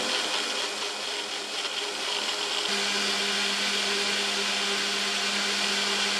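Personal cup blender running steadily at full speed, blending strawberries and yogurt into lassi. A low steady hum comes in about two and a half seconds in.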